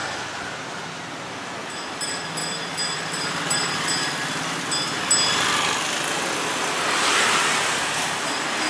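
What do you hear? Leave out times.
Street traffic heard from the roadside: motor scooters and cars passing close by one after another, each swelling and fading over a steady traffic hum.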